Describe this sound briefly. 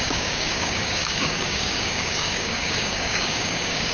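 A steady high hiss throughout, with scattered soft clicks and smacks of chewing as rice is eaten by hand.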